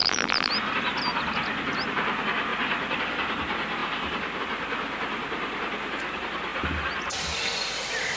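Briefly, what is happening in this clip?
Steam train drawing away, the locomotive's working and the rumble of its coaches slowly fading into the distance.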